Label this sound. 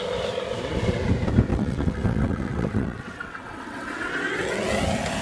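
RC airplane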